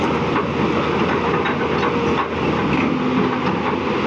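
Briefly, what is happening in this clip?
Hyundai R220-9S crawler excavator's diesel engine running under load while the boom and bucket work, with a hydraulic tone that comes and goes as the controls are worked. A few sharp knocks from the bucket.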